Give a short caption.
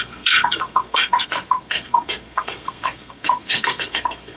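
Wooden pecking-chickens toy clattering, the little wooden hens tapping the paddle in a fast run of clicks.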